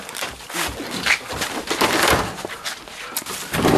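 A metal wire dog crate knocks and rattles as it is loaded into a van. Near the end the van's sliding door is pulled shut, a loud rushing slide that is the loudest sound.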